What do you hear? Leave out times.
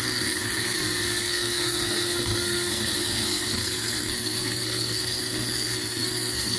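Helicopter gas-turbine engine of a racing jet boat running at speed: a loud, steady high-pitched whine that dips slightly in pitch a couple of times, over a low rumble.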